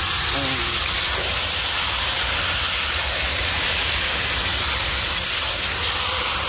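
Marinated mutton, wet with yogurt and masala, sizzling steadily in a hot oiled iron kadai as it goes into the pan.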